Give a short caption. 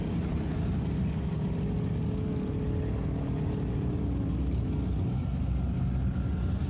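Suzuki Samurai's four-cylinder engine revving up and down under load as it churns through a deep mud hole, with other trucks' engines running.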